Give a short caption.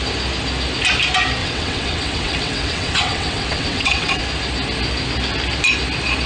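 Light metallic clinks and taps of a steel hand tool against a car's front brake rotor and hub, irregularly spaced, over a steady background hum.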